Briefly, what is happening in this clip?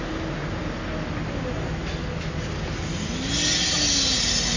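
Caterpillar 319C hydraulic excavator's diesel engine running steadily while it works its boom and bucket, the engine pitch rising and falling under hydraulic load.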